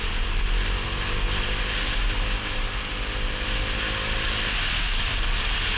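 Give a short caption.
Motorcycle running along at road speed, wind rushing hard over the camera microphone; the engine note rises and falls with the throttle.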